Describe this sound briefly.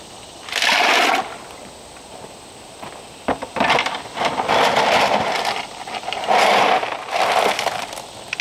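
A shovel scooping dirt out of a wheelbarrow, with several short scraping bursts of blade on tub and soil.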